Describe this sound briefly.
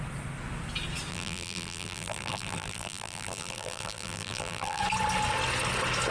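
Skewered sausages deep-frying in a stainless pot of hot oil.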